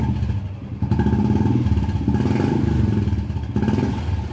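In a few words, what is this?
motorcycle exhaust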